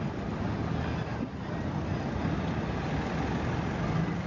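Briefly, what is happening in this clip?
Diesel engine of a city bus running steadily at low speed, a heavy low hum over the wash of street traffic.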